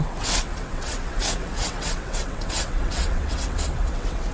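Irregular short scratchy rubbing strokes, a few a second, from work-gloved hands handling computer parts, over a steady low hum.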